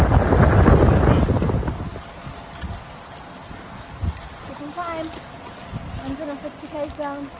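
Wind rushing over the microphone of a camera on a moving road bike, loud for about two seconds, then dropping to a quieter rush with faint voices of riders.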